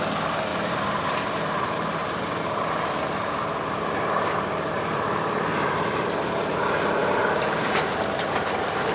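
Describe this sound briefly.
A fishing boat's motor running steadily under way, with water and wind noise along the hull.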